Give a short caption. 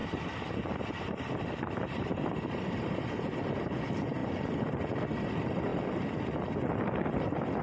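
Motorcycle riding at a steady speed: wind rushing over the microphone mixed with the engine and tyre noise, a steady low rumble with no changes.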